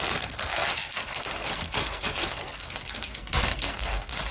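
Clear plastic bag crinkling softly as a child handles it and picks at its opening, with a louder patch of crinkling about three and a half seconds in.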